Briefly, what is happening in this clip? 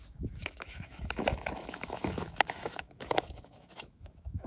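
Foil-lined freeze-dried meal pouch crinkling and rustling as it is shaken and squeezed, with soft irregular pats of rehydrated food sliding out into a bowl.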